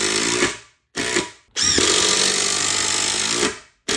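Ryobi ONE+ cordless impact driver driving a long screw into a pre-drilled pine board, run in several pulls of the trigger: about a second, a short burst, a longer run of about two seconds, then a brief final burst as the screw head seats.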